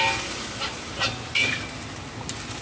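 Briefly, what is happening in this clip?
Metal spatula scraping and knocking against a wok and a ceramic bowl as a stir-fry of chicken breast and chives is dished out, in a run of sharp scrapes and clinks.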